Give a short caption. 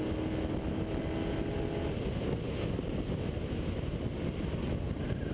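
Onboard sound of a vehicle at speed on a race track: a steady rush of wind and road noise, with a fainter engine note that climbs slowly and drops back a few times.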